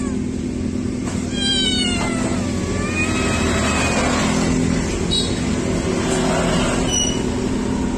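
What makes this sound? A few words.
kitten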